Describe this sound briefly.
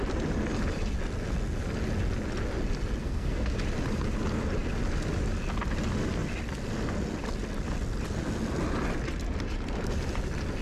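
A mountain bike rolling down a dirt and gravel trail: a steady rumble of tyres on the ground and wind on the camera microphone, with scattered small clicks and rattles from the bike.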